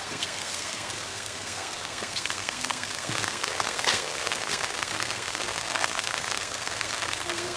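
Steady rain falling: an even hiss with many small drop ticks, and one sharper tick about four seconds in.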